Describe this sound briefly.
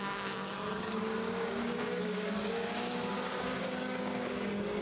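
Several four-cylinder Super Stock dirt-track race cars running together around the oval, a continuous blend of engines at high revs. Their pitch climbs again and again as cars accelerate out of the turns, several engine notes overlapping at once.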